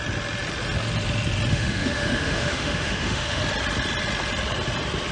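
Small 5 hp outboard motor running steadily on the transom of a small sailboat, driving it slowly through the water.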